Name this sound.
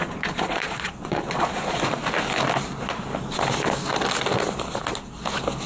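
paper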